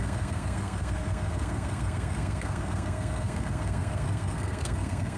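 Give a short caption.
Small vintage tractor engine running steadily under load while it pulls a two-furrow mounted plough through the soil.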